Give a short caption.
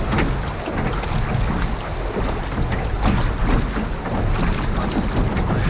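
Water washing and splashing against an aluminum drift boat and its oars as it is rowed downriver, with wind buffeting the microphone and occasional knocks.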